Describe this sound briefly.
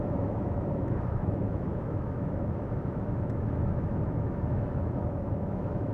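Steady tyre-and-wind road noise inside the cabin of a Lexus RZ 450e electric car cruising at motorway speed, with no engine sound and a faint steady hum.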